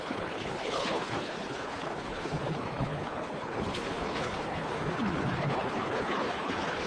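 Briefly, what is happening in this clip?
Canoe being paddled downriver.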